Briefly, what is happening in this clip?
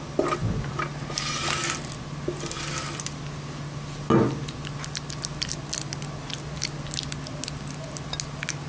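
Wooden spoon scooping thick, sticky carrot jam from a copper pot into a ceramic dish: soft wet, squelching scoops, with several sharp knocks of the spoon on the dishes.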